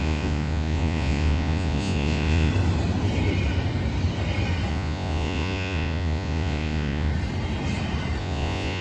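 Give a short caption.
Freight train's intermodal cars rolling past close by.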